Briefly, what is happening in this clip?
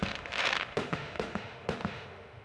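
Aerial fireworks going off.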